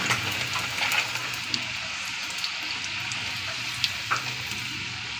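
Gujiyas deep-frying in hot ghee: a faint, steady sizzle with scattered small crackles.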